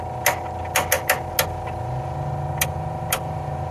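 Oscilloscope volts-per-division rotary switch clicking through its detents as it is turned to a more sensitive range: about seven sharp clicks at uneven spacing, several close together in the first half. A faint steady hum sits underneath.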